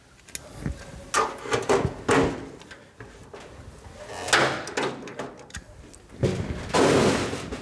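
Hand pop-rivet tool setting rivets through thin aluminum floor sheet: a series of sharp snaps and knocks, with a longer clattering noise near the end.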